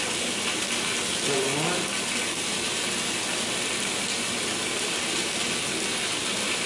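Chopped onions sizzling steadily in rendered lamb fat in an enamel-coated cast iron Dutch oven.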